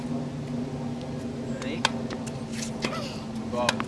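Tennis balls making sharp knocks on a hard court, a few scattered through the second half, with the sharpest just before the end as a ball is struck off a racket. A steady low hum runs underneath.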